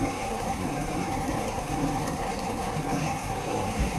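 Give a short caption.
Steady electrical hum and room tone.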